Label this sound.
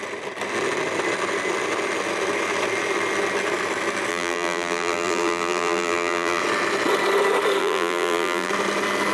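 blender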